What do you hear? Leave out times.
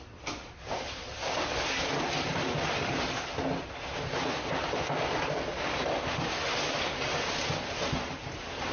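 Packing material rustling and crinkling as it is pulled from a long cardboard shipping box and pushed into a plastic trash can, with the cardboard box scraping and knocking. The rustling is irregular, with a few sharper knocks.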